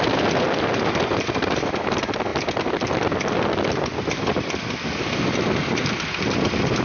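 Wind buffeting the microphone over the running of vehicles moving alongside, loud and unbroken.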